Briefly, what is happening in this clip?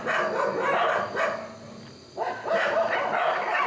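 Dogs barking in long, rapid bouts broken by brief lulls.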